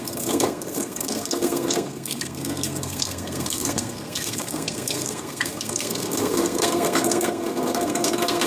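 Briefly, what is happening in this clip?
Kitchen tap running steadily into a stainless steel sink, the stream splashing irregularly over hands that rub and rinse raw meat under it.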